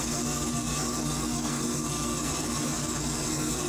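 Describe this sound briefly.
Steady low hum with a hiss over it and no distinct events: background room noise.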